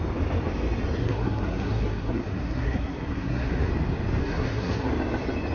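Double-stack intermodal freight cars passing close by at speed, their wheels running loudly and steadily on the rails.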